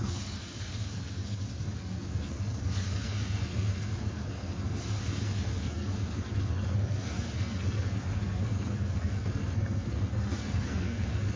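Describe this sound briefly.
Spice-coated potato pieces deep-frying in hot oil in a saucepan, a steady loud sizzle.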